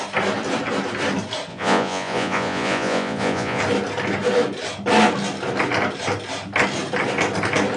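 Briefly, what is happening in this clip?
Cricut Maker 3 cutting machine running a cut on iron-on vinyl. Its motors whir and change pitch as the carriage and rollers shuttle the sheet back and forth.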